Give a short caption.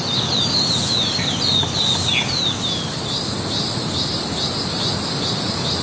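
A steady high-pitched insect chorus trills over a soft background hiss.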